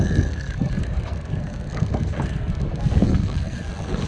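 Wind buffeting the microphone in a gusty low rumble, with choppy water slapping against a kayak hull. A faint, steady high whine runs through it from just after the start.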